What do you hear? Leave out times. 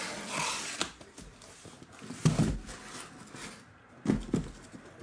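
A cardboard shipping case being opened and handled: flaps scraping and rustling.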